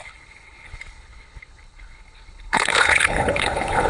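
A person plunging into the sea from a height: a sudden loud splash about two and a half seconds in, followed by a dense rush of churning water and bubbles around the submerged camera.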